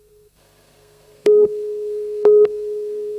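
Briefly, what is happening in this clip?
Broadcast countdown leader tone.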